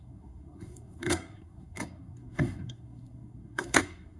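Sharp plastic clicks from the top slide switches of a GE 7-4310 flip clock radio being pushed by hand: about five clicks, spaced roughly half a second to a second apart, the last two in quick succession.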